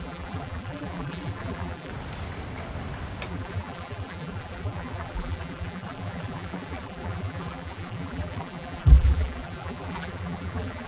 Soundscapes > Urban
Sounds from outside and inside my room (recorded on an iphone 11)
Sounds from my room. The window was open and I Was watching a video on my pc. After a while I close the window and the soundscape changes